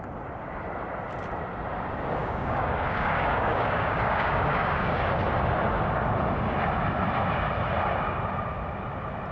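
Airbus A350-900's Rolls-Royce Trent XWB engines in reverse thrust during the landing roll. The noise swells from about two seconds in, is loudest around the middle, then eases off.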